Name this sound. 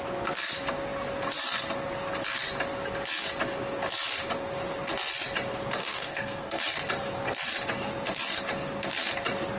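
ratchet wrench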